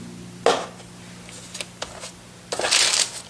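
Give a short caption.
Parchment baking paper crinkling and rustling in short bursts as hands handle and set down shaped dough rolls on a baking tray.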